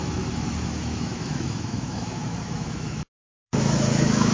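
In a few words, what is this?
background noise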